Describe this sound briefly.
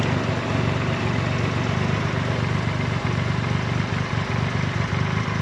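Triumph Rocket 3 R's 2,458 cc inline-three engine heard from the saddle.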